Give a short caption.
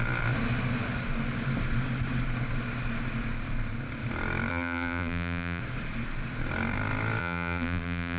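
KTM 525 XC quad's single-cylinder four-stroke engine under way, the throttle opened and closed again and again so the pitch climbs and drops.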